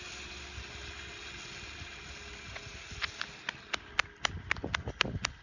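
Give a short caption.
Wind rushing over a phone microphone outdoors.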